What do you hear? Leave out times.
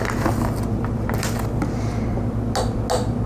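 Small white measuring spoon scooping wasabi powder from a plastic bag and tipping it into a white ceramic mortar: scattered light clicks and taps, with faint crinkling of the bag.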